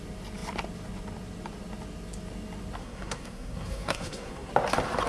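Hard plastic fishing-line spools in clear plastic packs being handled: scattered light clicks and taps, turning into a busier crinkly rustle near the end.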